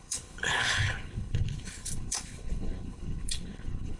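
Three sharp clicks and two short breathy hissing bursts close to the microphone, one burst just under a second in and one near the end.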